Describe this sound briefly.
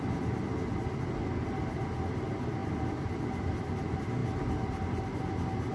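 Graphite pencil shading on drawing paper, faint scratchy strokes, over a steady mechanical hum with a constant tone in it.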